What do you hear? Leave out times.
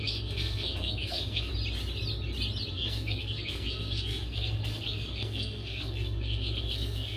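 A group of baby chicks peeping continuously in high, falling peeps.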